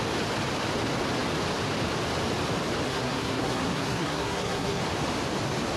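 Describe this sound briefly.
A waterfall rushing steadily: a dense, loud hiss of falling and churning water.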